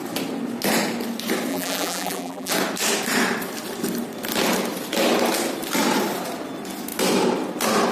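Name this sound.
packing tape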